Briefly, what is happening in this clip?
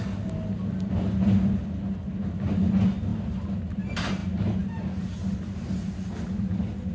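Toyama Chiho Railway 10030-series electric train running on the rails, heard from inside the cab: a steady hum and rumble of motors and wheels, with sharp clicks and rattles.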